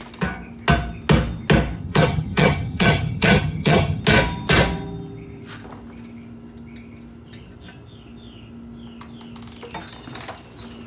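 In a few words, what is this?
hammer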